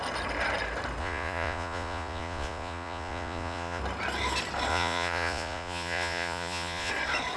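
Homemade rail bike rolling along railway rails: a steady mechanical rattle with a low rumble underneath, busier for a moment about four and a half seconds in.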